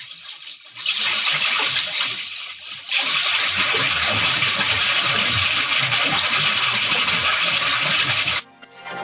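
Chainsaw running, heavily distorted by audio effects into a harsh, noisy buzz with a rough low pulsing. It gets louder about half a second in and again about two and a half seconds in, then cuts off suddenly near the end, where a quieter sound with steady tones takes over.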